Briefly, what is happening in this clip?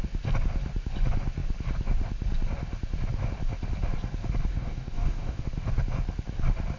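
Footsteps of a walker on a dirt path, a run of repeated thuds, over a steady low rumble on the microphone.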